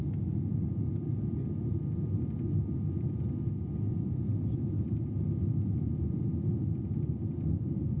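Steady cabin noise inside a Boeing 777-300ER on final approach, a deep even rumble of its GE90 engines and the airflow, with a faint steady high whine above it.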